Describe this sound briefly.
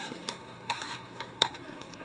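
Spoon clinking and scraping in an earthenware ttukbaegi bowl of dumpling soup while a dumpling is broken up and rice is stirred in: a dozen or so light, irregular clicks, some with a short ring.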